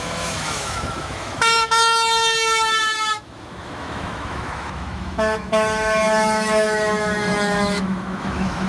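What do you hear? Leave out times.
Heavy diesel trucks passing close by, their engines rumbling.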